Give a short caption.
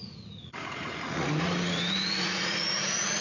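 Diesel pickup engine coming off a rev, its turbo whistle falling in pitch. After a sudden cut, a Ford Super Duty diesel with exhaust stacks is held at high revs, with its turbo whistle rising steadily as the turbo spools up, rolling black smoke.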